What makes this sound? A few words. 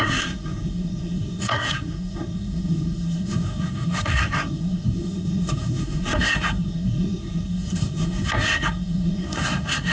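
cooking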